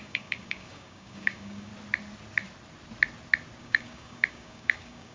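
Samsung Galaxy Note 3's on-screen keyboard click sounds as a password is typed: about a dozen short, faint ticks at an uneven typing pace, a quick run of four at the start, then slower single taps.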